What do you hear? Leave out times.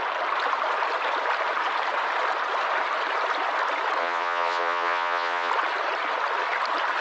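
Small rocky forest stream running over stones in a shallow cascade, a steady rush of water with no breaks.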